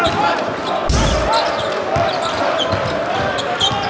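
Basketball arena crowd noise, a steady din of many voices, with one sharp loud bang about a second in.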